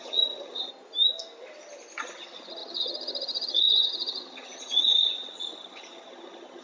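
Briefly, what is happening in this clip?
Several birds calling.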